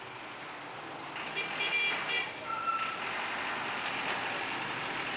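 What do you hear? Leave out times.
Road traffic: a motor vehicle passing close by.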